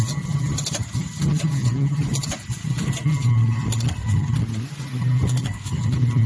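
Drip coffee bag packaging machine running: a low mechanical hum that swells and fades in a repeating cycle, with sharp clicks and clacks from its moving parts over it.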